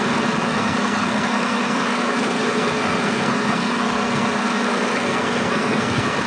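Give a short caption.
Rice milling machine running steadily, its electric motor driving the mill through V-belts: a steady hum over an even hiss.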